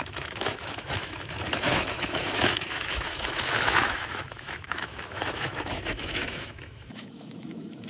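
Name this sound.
plastic bag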